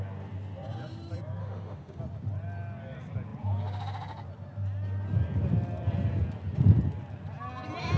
This is the sound of the shetland sheep at the Voe Show in Shetland. Like most of Shetland, this is a treeless region, so there is a lot of wind. Although this makes for a blowy recording, it also means that you can hear rosette ribbons won by different sheep fluttering in the breeze! The sheep are all in pens, and are grouped together as rams, ewes, and lambs. There are three main prizes in each category. Shetland sheep are the backbone of the Shetland wool industry, and - judging by the beautifully stacked and very desirable fleeces just a small distance away in the wool tent - most of the animals in this recording will have their fleeces counted amongst the Shetland wool clip.
Shetland Islands, UK